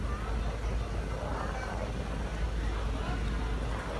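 Steady low rumble aboard a moving river ferry: engine drone mixed with wind on the microphone, with faint voices in the background.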